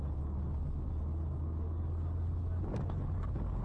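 Steady low rumble of a car driving along a road, the engine and tyre noise heard from inside the moving vehicle, with a few faint clicks about three seconds in.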